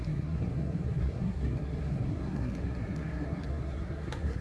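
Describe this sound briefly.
Cabin sound of an Embraer E190 airliner landing: the steady rumble of its GE CF34 turbofans and the airflow.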